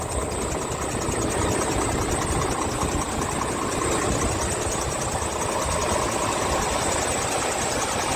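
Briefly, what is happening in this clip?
Scania R tractor unit's diesel engine idling steadily.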